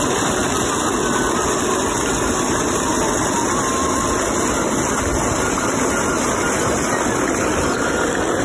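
Irrigation pipe discharging a thick stream of pumped water that splashes into a field channel: a loud, steady rush of water.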